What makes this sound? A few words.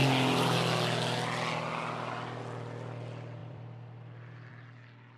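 airplane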